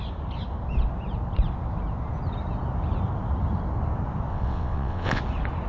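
A golf wedge striking the ball off the fairway turf: one sharp click about five seconds in. Before it, birds call in short chirps over a steady low rumble.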